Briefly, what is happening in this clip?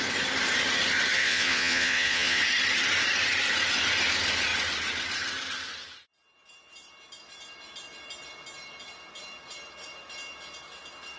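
Amtrak passenger train of Amfleet coaches with a diesel locomotive rolling along the platform track, a loud, steady rumble and clatter of wheels on rail.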